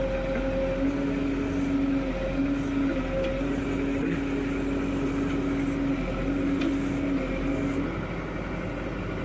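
Tata Hitachi Shinrai backhoe loader's diesel engine running steadily, with a droning hydraulic tone that cuts in and out in stretches of a second or two as the arm and bucket hold and shift the machine's weight. A couple of light knocks, about halfway through and again a few seconds later.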